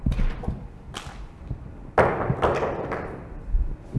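Handling noise as a whiteboard pen is swapped: a couple of sharp clicks, then a short, louder scraping rustle about two seconds in, and a low knock near the end.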